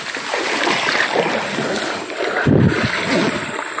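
Rustling and handling noise close to the microphone, with one loud thump about two-thirds of the way through, over wind on the microphone and flowing river water.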